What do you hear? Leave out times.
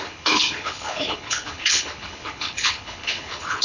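Eating at a table: a few scattered clinks of metal spoons and chopsticks against bowls, mixed with slurping and chewing.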